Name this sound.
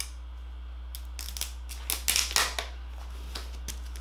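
plastic wrap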